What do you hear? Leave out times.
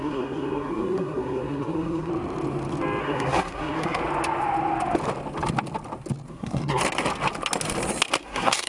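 Dashcam recording from inside a car on a wet road: steady engine and road noise.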